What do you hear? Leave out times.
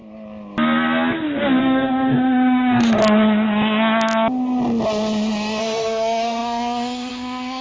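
Engines of classic rally-style competition cars driven hard up a hillclimb course, one after another. The engine note climbs and drops repeatedly with the gear changes.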